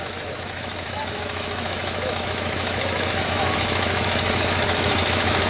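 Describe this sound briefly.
Steady low hum with hiss in the background, slowly growing louder, with no clear voice over it.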